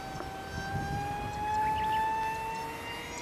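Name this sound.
RC airplane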